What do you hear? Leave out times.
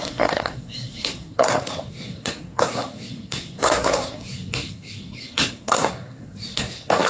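Doms white dustless chalk sticks being snapped and crushed by hand: a string of short, sharp snaps and crunches.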